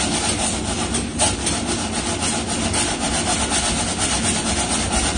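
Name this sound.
stirring spoon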